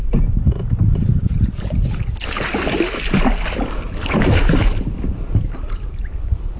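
A hooked fish thrashing and splashing at the water's surface beside a kayak, loudest from about two and a half to five seconds in, over a low steady rumble of water and wind.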